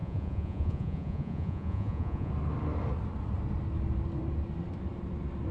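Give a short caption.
Renault Mégane RS 265's turbocharged 2.0-litre four-cylinder engine pulling hard with road noise, heard from inside the cabin while driving at speed. The engine note shifts in pitch a few times.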